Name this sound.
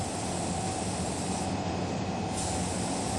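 machine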